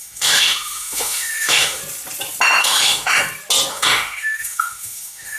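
Slotted metal spatula clinking and scraping against a steel wok and a ceramic plate while stir-frying shallots and scraping crushed chili into the wok: a run of sharp clinks with brief ringing, most of them between a half and four seconds in.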